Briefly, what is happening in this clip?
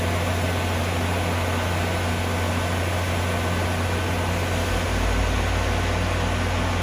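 Steady deep mechanical hum of a standing diesel commuter train idling at the platform.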